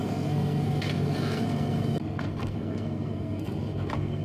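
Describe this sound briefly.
Breaded beef cutlets deep-frying in a small pan of hot oil: a steady sizzling hiss with occasional clicks of chopsticks.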